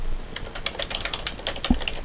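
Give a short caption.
Computer keyboard being typed on: faint, irregular keystrokes.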